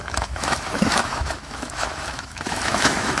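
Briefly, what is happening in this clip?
Plastic bag of dry cat food crinkling and rustling as kibble is poured out onto a concrete curb, with a scatter of small clicks from the pellets landing.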